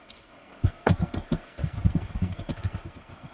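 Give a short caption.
Typing on a computer keyboard heard over a video call.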